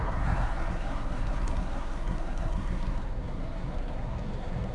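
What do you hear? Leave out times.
Car driving in traffic.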